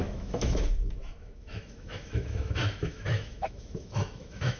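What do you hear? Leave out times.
A dog breathing close to a GoPro strapped to a husky puppy's harness.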